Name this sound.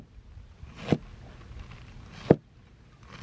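chopping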